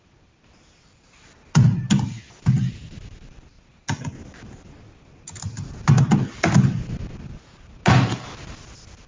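Typing on a computer keyboard: four short runs of keystrokes separated by brief pauses.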